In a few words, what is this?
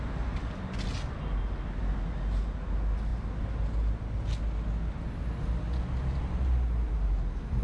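road traffic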